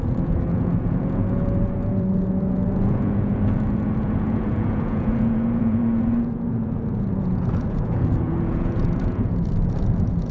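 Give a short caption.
Skoda Fabia vRS engine heard from inside the cabin, driven hard: the revs climb and fall back several times as it shifts gears, with one longer steady stretch before easing off, over loud road and tyre noise.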